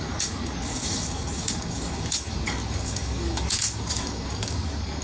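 Metal kitchen utensils clicking: a spoon tapping a saucepan and metal tongs clacking over a cast-iron grill pan, about seven sharp clicks spread irregularly, some in quick pairs. A low steady hum runs underneath.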